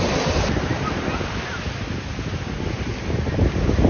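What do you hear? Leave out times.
Surf breaking and washing up on a sandy beach.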